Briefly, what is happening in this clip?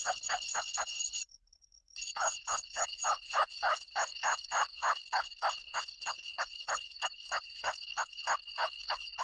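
Field-rat lure call.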